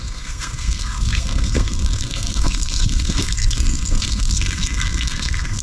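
Liquid pouring in a thin stream, with a few light knocks, the loudest near the end.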